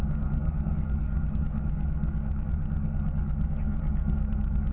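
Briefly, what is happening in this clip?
Fishing boat's engine idling, a steady low drone with an even hum above it that does not change.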